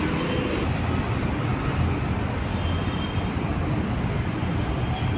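Steady rumbling noise of a train, with a short falling tone right at the start.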